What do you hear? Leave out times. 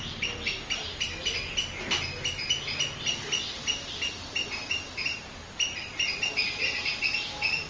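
Swallows twittering: quick runs of high, clipped chirps that carry on throughout, thinning out and picking up again.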